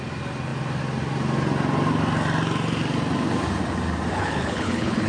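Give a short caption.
A motor vehicle's engine running.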